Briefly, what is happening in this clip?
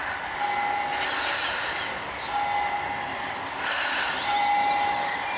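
Holy Trinity Church bells ringing, heard at a distance across the river.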